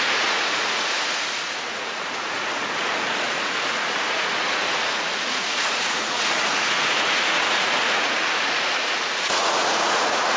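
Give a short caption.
Small sea waves breaking and washing up a sandy shore.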